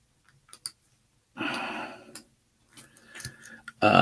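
A man sighs, one long breath out about one and a half seconds in, with a few faint clicks before and after it. Near the end his voice starts.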